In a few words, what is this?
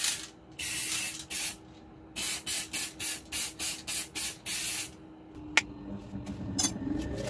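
spray can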